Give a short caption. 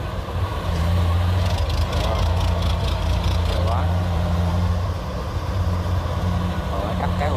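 Kubota DC70 combine harvester's diesel engine running steadily under load as it cuts and threshes rice.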